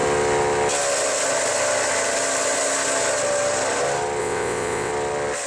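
Haecksler compact wood chipper running while branches are fed through it. The engine note sags and recovers a couple of times as the wood loads the blades, over a steady rushing hiss of chips blowing out of the discharge chute. It fades near the end.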